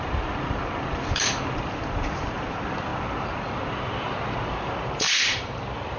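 Two sharp reports of an air rifle shooting at a helmet target: a lighter crack about a second in, and a much louder, fuller shot about four and a half seconds in.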